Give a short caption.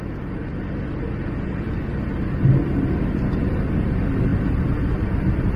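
Boeing 787-9 cabin rumble heard from a window seat as the airliner taxis onto the runway, its engines' low steady noise growing gradually louder.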